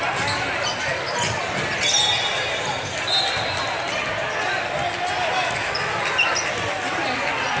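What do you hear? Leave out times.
Basketball game in a reverberant gym: overlapping voices of players and spectators, a basketball bouncing on the hardwood court, and short high squeaks of sneakers on the floor now and then.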